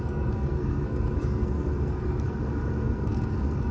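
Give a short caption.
Airbus A320-200 cabin noise in flight, heard from a window seat by the wing: the jet engines and airflow make a steady low roar with a few steady higher tones over it.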